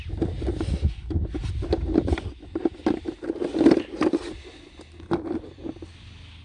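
Chicken eggs clicking and knocking against each other and scraping on the side of a bucket as a hand rummages through them. The clatter dies away near the end.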